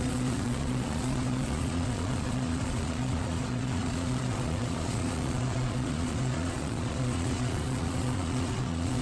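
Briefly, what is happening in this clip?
Motorboat engine running steadily at cruising speed, a constant low drone, over the rushing churn of the wake behind the stern.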